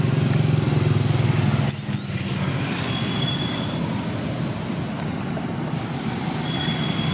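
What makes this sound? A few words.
vehicle engine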